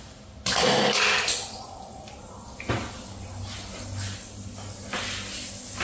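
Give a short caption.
A few light handling clicks.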